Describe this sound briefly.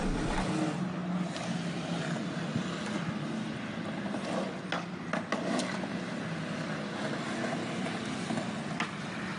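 Skateboard wheels rolling on concrete.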